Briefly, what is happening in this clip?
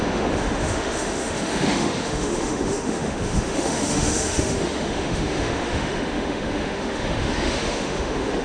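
Wind buffeting the microphone with a steady low rumble over the wash of surf breaking on the beach.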